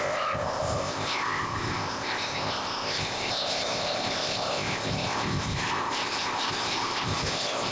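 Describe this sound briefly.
Kärcher carpet-cleaning vacuum motor running steadily, with a whine that drops out and comes back several times.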